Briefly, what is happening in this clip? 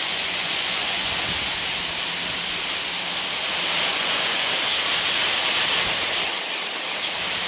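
Heavy tropical rain falling in a steady hiss, with gusts of wind rumbling on the microphone now and then.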